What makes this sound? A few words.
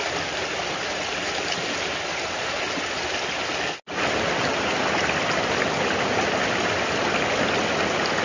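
running water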